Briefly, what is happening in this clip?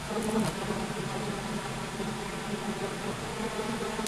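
Steady buzzing hum with a few faint clicks.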